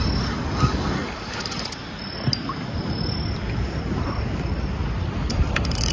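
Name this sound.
ambience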